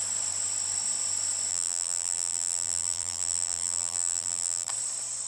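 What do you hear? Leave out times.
Steady, high-pitched chorus of trilling insects in a summer field.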